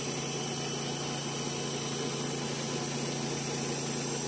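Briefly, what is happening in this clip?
Woodland Mills HM122 portable bandsaw mill sawing through a sycamore log: its 7 hp engine runs steadily under load, with a steady high whine over the engine note.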